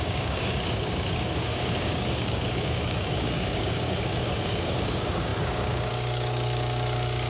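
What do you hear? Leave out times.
Hot-air balloon propane burner firing a long continuous blast into the envelope, a steady loud rushing roar.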